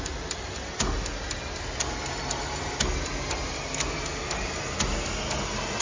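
A deep, steady rumble under a dense hiss, pricked by sharp ticks every fraction of a second, with a heavier hit about half a second in. It sounds like a cinematic sound-design bed rather than the footage's own audio.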